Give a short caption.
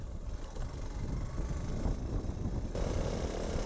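Motorcycle running along a rough dirt road, with a steady low rumble.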